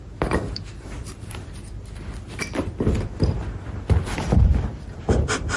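Bengal cat scuffling and pouncing on a woven rug: scattered soft scratches and rustles of its paws, with a dull thump about four and a half seconds in as its body hits the floor.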